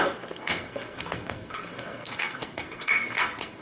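Clear plastic wrap on an LOL Surprise ball crinkling and crackling in sharp, irregular clicks as a fingernail picks at it to peel it off.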